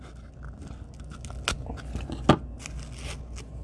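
Scissors cutting seam binding ribbon off its spool, the ribbon tearing as it is cut, with faint rustling and two sharp clicks near the middle.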